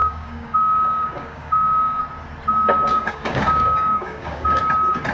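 John Deere forwarder's reversing alarm beeping in a single steady tone about once a second, over the low hum of its diesel engine. In the second half, a run of knocks and clatter from the crane and logs.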